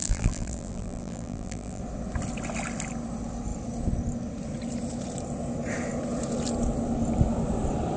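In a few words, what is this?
vehicle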